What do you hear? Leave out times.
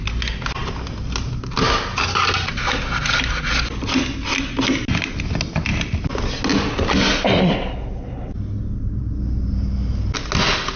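Clicks, taps and knocks of hand work on an Aprilia RSV4: a hex-bit screwdriver undoing fairing bolts and the hard plastic body panels being lifted off and handled, with a few sharper knocks among them. A low steady hum runs underneath.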